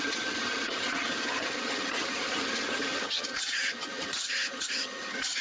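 Wire-feed welder crackling in a string of short bursts from about three and a half seconds in, tack-welding a steel slug onto a galvanized sheet-metal cone. Before that, a steady hum with a single click.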